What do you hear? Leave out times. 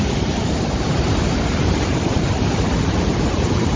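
Muddy floodwater rushing in a heavy torrent over rocks and debris, a dense, constant noise with no let-up.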